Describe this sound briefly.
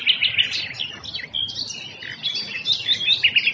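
Many songbirds singing together, a dense chorus of overlapping chirps, trills and short whistled phrases with no pause.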